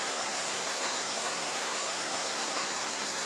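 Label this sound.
outdoor ambience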